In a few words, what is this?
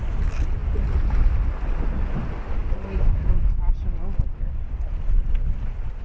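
wind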